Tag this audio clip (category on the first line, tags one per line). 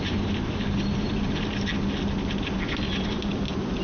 Soundscapes > Nature
data-to-sound
weather-data
field-recording
alice-holt-forest
nature
Dendrophone
phenological-recording
soundscape
artistic-intervention
raspberry-pi
sound-installation
natural-soundscape
modified-soundscape